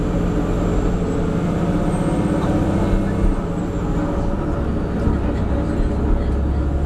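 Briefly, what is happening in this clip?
Cabin noise of a diesel railcar pulling away from a station: the engine runs under power with a steady low drone, along with wheels and track.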